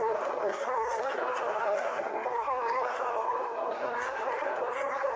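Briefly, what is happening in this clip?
A continuous din of many kennelled dogs barking and yelping at once, their calls overlapping without a break.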